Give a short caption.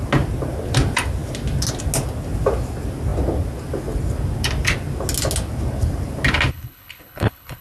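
Small plastic LEGO pieces clicking and snapping as they are handled and pressed together. The clicks come singly and in short clusters at an irregular pace.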